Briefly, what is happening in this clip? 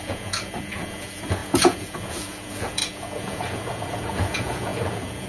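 Front-loading washing machine tumbling a wet load, with scattered knocks and sloshing from the drum.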